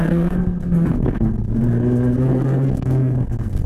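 Rally car's engine heard from inside the cabin, driven hard along a gravel stage, with its pitch stepping down about a second in.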